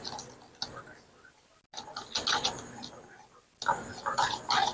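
Wire whisk stirring dry flour in a stainless steel bowl, its wires ticking and scraping faintly against the metal in short irregular runs.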